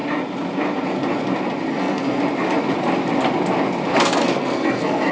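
Tram running on street track: a steady rumble and rattle of wheels over the rails, with a brief louder clank about four seconds in.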